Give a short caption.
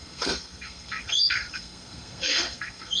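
Satin comforter rustling and sliding as it is pulled.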